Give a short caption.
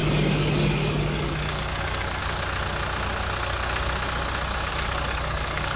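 Ratchet load binder on a chain tie-down clicking rapidly as it is worked loose to release the tram from the trailer, with two longer rattles, over a steadily idling engine.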